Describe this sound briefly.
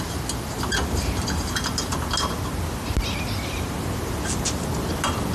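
A screwdriver backs screws out of a Craftsman radial arm saw's handle, with scattered light metallic ticks and clicks.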